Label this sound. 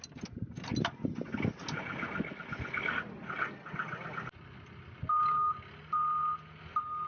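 reversing alarm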